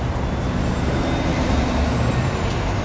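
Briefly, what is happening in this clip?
Steady outdoor city street noise, mostly a low rumble of passing traffic.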